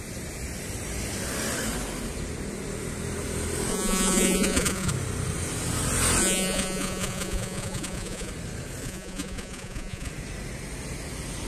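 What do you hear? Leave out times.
Street traffic.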